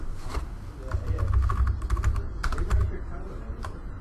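Typing on a computer keyboard: irregular key clicks in short flurries.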